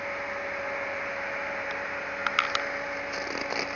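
A distant two-stroke snowmobile engine running as a faint, steady hum under camcorder tape hiss, growing slightly louder near the end, with a few small clicks.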